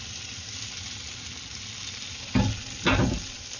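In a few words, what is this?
frying food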